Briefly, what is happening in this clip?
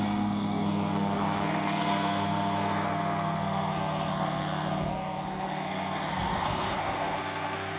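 ELA-07 autogyro's engine and pusher propeller drone steadily, the pitch sliding up and down as the machine passes and turns.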